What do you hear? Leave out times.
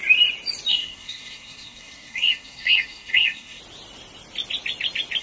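Wild birds calling and singing.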